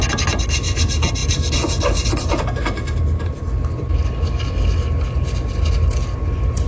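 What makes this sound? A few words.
cotton swab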